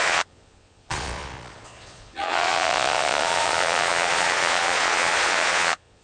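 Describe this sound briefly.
Spectators in a sports hall clapping and cheering in three long loud bursts as table tennis points are won. In the short gaps between them come the clicks and bounces of the celluloid ball on table and bats.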